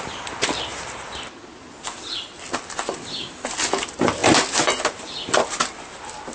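Scattered clicks and knocks from a screwdriver and hands working on a lawn mower's front caster-wheel housing, the loudest knocks about halfway through.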